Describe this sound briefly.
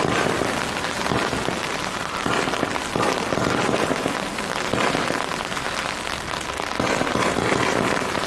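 Low-noise 14 mm roman candle barrage firing a long run of shots: a steady fizzing hiss of burning gold tails and green strobe stars, broken by many sharp pops throughout.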